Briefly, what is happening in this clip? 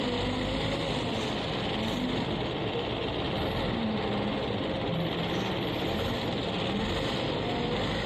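Caterpillar 950E wheel loader's diesel engine running under load.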